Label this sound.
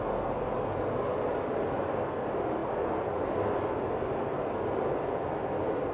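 street traffic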